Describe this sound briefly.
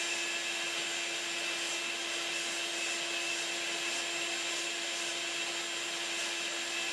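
CNC router's spindle motor running steadily with a high whine, along with the rush of the dust collection.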